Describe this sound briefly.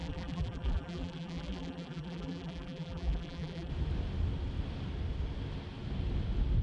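Wind buffeting the microphone.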